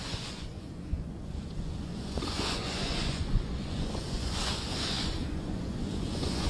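Wind buffeting the microphone: a steady low rumble, with a soft hiss swelling and fading about every two seconds.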